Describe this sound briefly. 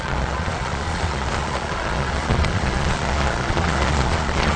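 Steady wind rumble on the microphone of a moving motorcycle, with road and vehicle noise underneath.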